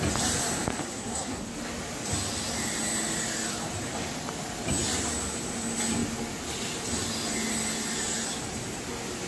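Industrial machinery running on a shop floor: a steady mechanical hum with a faint high whine, broken by several brief rushing surges a few seconds apart.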